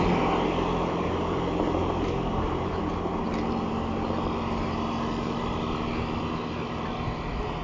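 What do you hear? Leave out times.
A motor vehicle's engine running with a steady hum that slowly fades.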